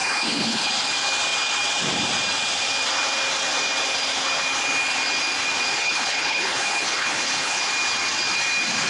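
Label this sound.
air blower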